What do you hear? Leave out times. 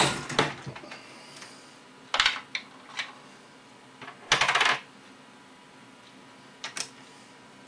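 Brass rifle cases clinking and clicking as they are handled and run through a single-stage reloading press to be neck-sized in a Hornady die. Sharp metallic clicks come in irregular clusters.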